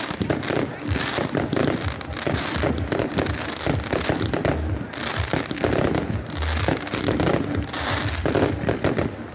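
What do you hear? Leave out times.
Fireworks: ground fountains spraying sparks, with a dense, continuous crackling and popping and occasional low thumps.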